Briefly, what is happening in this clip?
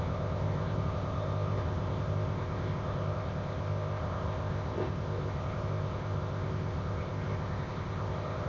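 Small gas engine of a hydraulic log splitter running steadily.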